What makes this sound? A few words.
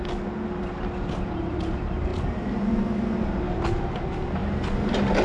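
footsteps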